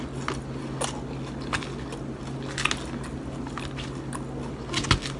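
Mouth chewing and crunching salad greens, with scattered sharp clicks of a plastic fork against a clear plastic clamshell container. A low steady hum runs underneath.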